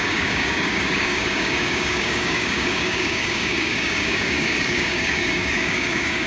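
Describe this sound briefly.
Jet aircraft running steadily: an even rush with a constant whine.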